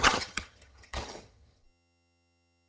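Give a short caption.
Foil trading-card pack wrappers being torn open and crinkled, with cards shuffled and handled, in crackly bursts with sharp clicks.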